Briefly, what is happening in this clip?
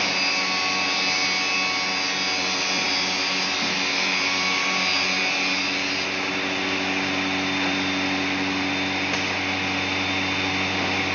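Finger-jointing machinery running steadily: a constant motor hum under the rushing noise of the dust-extraction hoses.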